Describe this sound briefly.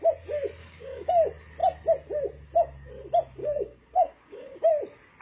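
A man imitating a pigeon's cooing with his voice.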